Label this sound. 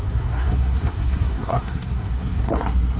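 swallowing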